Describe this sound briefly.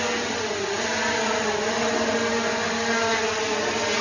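Small folding quadcopter drone in flight, its propellers and motors giving a steady buzzing whine whose pitch wavers slightly as it holds a stable hover on a test flight after repair.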